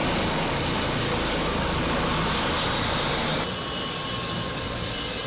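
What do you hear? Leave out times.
Turbine helicopter running on the ground just after landing, rotors still turning: a loud, steady rush of rotor and engine noise with a faint turbine whine.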